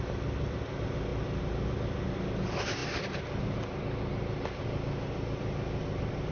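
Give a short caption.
Steady low mechanical hum.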